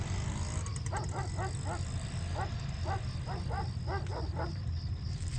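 A dog barking in several quick runs of short barks, over a steady low rumble of night ambience.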